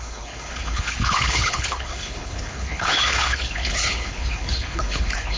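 Shallow muddy water splashing and sloshing in a couple of short bursts, from hands and a bucket working in the water.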